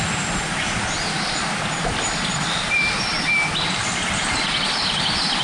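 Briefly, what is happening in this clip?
Outdoor ambience: a steady low rumble.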